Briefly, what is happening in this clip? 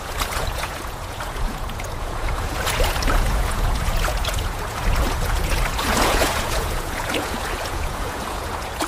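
Paintbrush bristles scratching and dabbing on canvas with acrylic paint, in an irregular run of short strokes.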